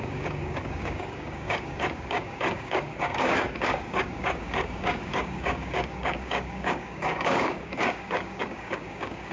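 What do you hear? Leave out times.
Inkjet printer printing: the print-head carriage shuttles back and forth across the page in a quick, even rhythm.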